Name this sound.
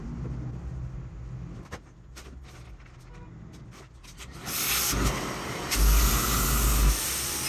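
vacuum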